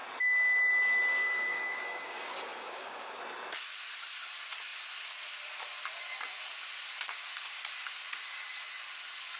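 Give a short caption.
Two quick clicks.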